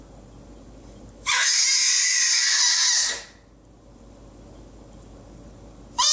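A baby shrieking: two long, loud, high-pitched screeches a few seconds apart, each starting lower and jumping up in pitch.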